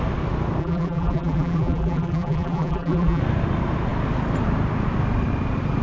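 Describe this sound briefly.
Motorcycle engine running at cruising speed under wind and road noise, heard from a camera on the moving bike, with passing traffic around it. The engine note holds steady.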